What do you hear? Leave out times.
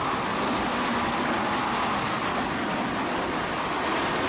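Boeing 737-800's CFM56-7B turbofan engines at climb-out thrust just after takeoff: a loud, steady jet noise.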